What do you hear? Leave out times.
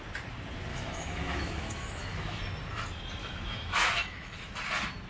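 Street traffic ambience: a steady low rumble of passing vehicles.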